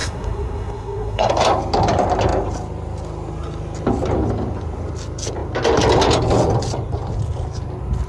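Mechanical clicking and rattling in two bursts, about one and a half seconds in and again, louder, about five and a half seconds in, with a few single clicks between.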